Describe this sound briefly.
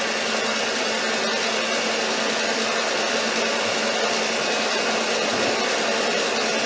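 Electric stand mixer running at a steady speed with an even motor whir and a low steady hum.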